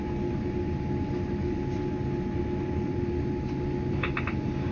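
Cabin noise of a Boeing 787 taxiing after landing: a steady low rumble from its GEnx engines at taxi power, with an even hum over it. A few brief ticks come about four seconds in.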